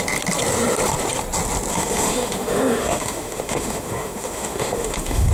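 Flies buzzing around, with scattered small clicks and rustles, and a brief low rumble near the end.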